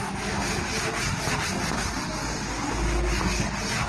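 A writing board being wiped with a duster in quick, even back-and-forth rubbing strokes, with two small knocks about two seconds and three and a half seconds in.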